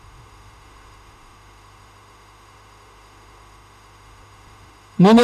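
Steady electrical mains hum in the broadcast audio, made of many steady tones with no other sound over it. About four and a half seconds in, a man's commentary voice cuts in loudly.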